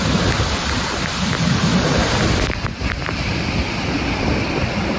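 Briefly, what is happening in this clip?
Steady roar of a large waterfall in heavy flow, falling and churning water over rocks.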